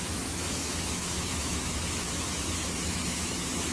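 Steady rushing hiss of water spraying and falling from a water-park play tower into the pool, with an uneven low rumble beneath it.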